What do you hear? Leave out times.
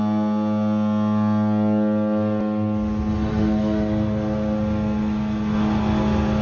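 Ice hockey arena goal horn sounding one long, steady low blast.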